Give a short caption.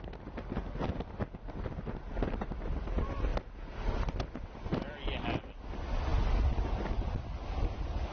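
Wind buffeting the microphone from a moving car, with a heavy, uneven low rumble and faint voices now and then.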